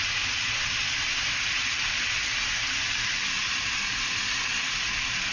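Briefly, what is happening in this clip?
Yardlong beans and garlic sizzling steadily in hot oil in a wok as they are stir-fried.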